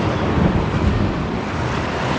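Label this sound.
ocean waves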